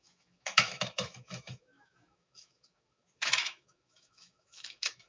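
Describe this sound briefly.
Clicks and light knocks of kitchen items being handled while cooking.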